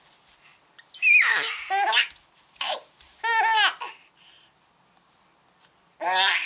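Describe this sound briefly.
Baby laughing in three high-pitched bouts.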